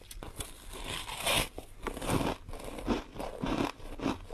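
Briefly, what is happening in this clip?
Close-miked crunching and chewing of soft, packed freezer-frost ice, a dense steady stream of crackly crunches.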